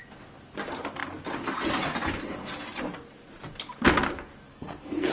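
Rustling and handling noise around a wooden pantry door, with a sharp knock about four seconds in.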